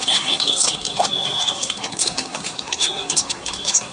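Close-miked eating sounds of chicken curry and rice eaten by hand: wet chewing, lip smacks and small clicks of fingers and food, several to the second. A thin high tone comes and goes in the background.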